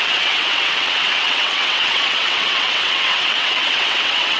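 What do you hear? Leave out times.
Steady rush of a river running over a waterfall and shallow riffles.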